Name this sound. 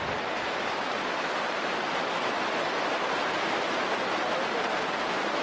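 rain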